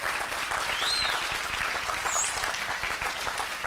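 Audience applauding: a steady patter of many hands clapping, held at a moderate level throughout.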